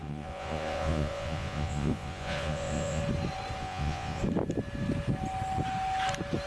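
Railway level-crossing warning alarm sounding a two-tone hi-lo pattern, the high and low tones taking turns about once a second, over a steady low rumble.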